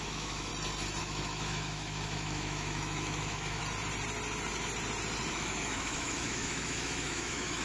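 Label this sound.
tractor engine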